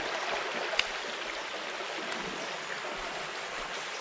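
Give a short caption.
Shallow, stony forest creek running, with the splashing of people wading through the water.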